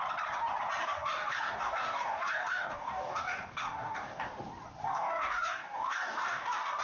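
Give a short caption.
A large flock of domestic turkeys calling all at once.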